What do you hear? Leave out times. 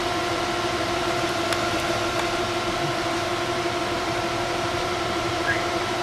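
Four Delta AFB1212SH 120 mm high-speed fans running at full speed (up to 3400 rpm) on a water-cooling radiator: a steady rush of air with a constant whine.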